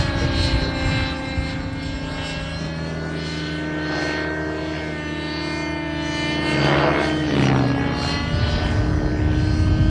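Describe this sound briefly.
Knight 50 3D radio-controlled model helicopter flying aerobatic manoeuvres overhead, its engine and rotor whine gliding slowly up and down in pitch as it climbs, turns and descends.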